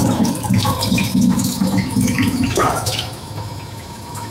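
Kitchen faucet running a thin stream of cold water over a new carbon filter cartridge and into a stainless steel sink, flushing the filter; faint, with small splashes, dying away about three and a half seconds in.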